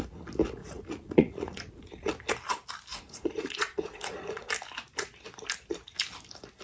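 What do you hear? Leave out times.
Close-up chewing and crunching of crispy fried chicken, with irregular crackles of the breaded crust between the teeth.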